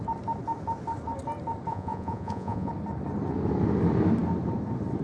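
Pedestrian crossing signal beeping rapidly at green, about five short high-pitched beeps a second, strong for the first three seconds and then fainter. Around four seconds in, a passing vehicle swells up over it.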